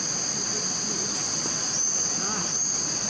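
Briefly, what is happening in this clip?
Steady, high-pitched insect chorus droning without a break.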